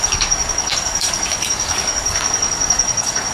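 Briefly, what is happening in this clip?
A steady high-pitched insect trill, pulsing rapidly.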